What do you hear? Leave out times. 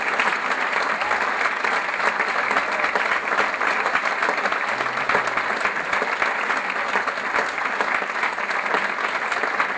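Audience applauding steadily: many hands clapping at once, a dense, even patter.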